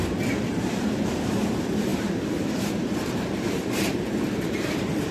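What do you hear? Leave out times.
Freight train of open-top wagons rolling past.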